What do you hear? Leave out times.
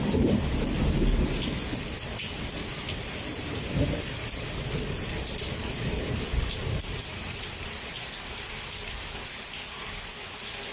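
Steady rain falling, with scattered drop ticks.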